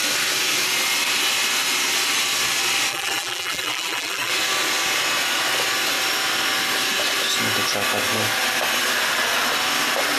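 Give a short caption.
Xiaomi Mi Robot Vacuum cleaning a laminate floor: its brushless suction-fan motor and brushes run with a steady whir.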